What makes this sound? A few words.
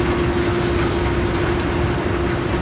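rumble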